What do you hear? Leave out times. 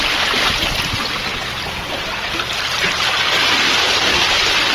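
Water rushing and splashing along the hull of a wooden sailing canoe under way through choppy water, with wind on the microphone.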